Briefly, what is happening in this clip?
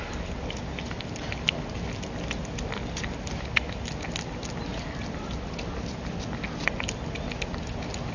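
Calico cat chewing and lapping wet cat food, with small irregular wet clicks and smacks of its mouth.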